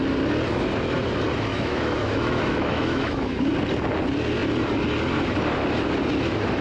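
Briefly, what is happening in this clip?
Trail motorcycle running under way, its engine note wavering up and down beneath heavy wind rush.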